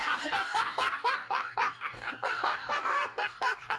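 People laughing hard at a joke's punchline: a continuous run of quick, rhythmic laugh bursts, about five a second.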